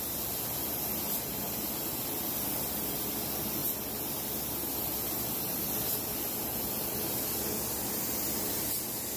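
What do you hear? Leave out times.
Matco HVLP gravity-feed spray gun with a 1.4 mm tip spraying clear coat: a steady hiss of atomising air.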